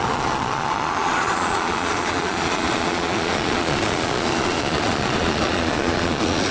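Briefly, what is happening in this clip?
Boeing 737-500 jet engines spooling up for takeoff.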